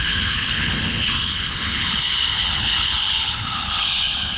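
Zipline trolley pulleys running along a steel cable: a thin whine that slowly falls in pitch, over heavy wind rumble on the microphone.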